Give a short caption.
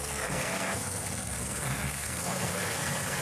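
Cordless electric ratchet running steadily with a high motor whine as it backs out a hood hinge bolt.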